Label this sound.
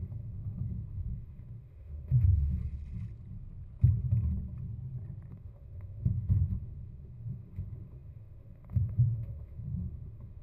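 boat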